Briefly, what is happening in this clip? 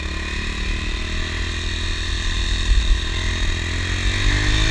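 Honda CRF110 pit bike's small single-cylinder four-stroke engine running while being ridden.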